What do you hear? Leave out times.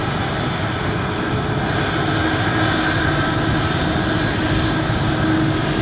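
Airbus A220's Pratt & Whitney PW1500G geared turbofan engines running at taxi power.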